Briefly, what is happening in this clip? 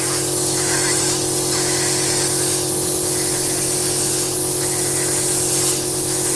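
Wet-technique pedicure drill running steadily, its water spray hissing over the motor's steady hum, as a green sanding cap grinds callus from the side of the foot.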